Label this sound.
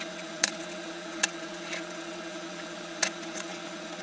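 chopsticks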